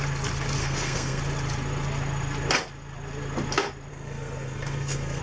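Vehicle engine idling with a steady low hum, and two sharp knocks about a second apart near the middle.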